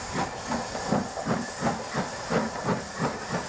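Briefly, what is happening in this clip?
GNR N2 class 0-6-2 tank steam locomotive No. 1744 working a train away.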